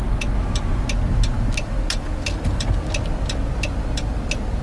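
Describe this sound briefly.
Car cabin noise while driving, a steady low rumble of engine and tyres on a wet road.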